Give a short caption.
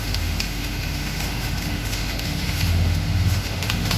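Cabbage leaves sizzling and crackling on a hot sizzler plate over a gas burner, a steady hiss with scattered pops.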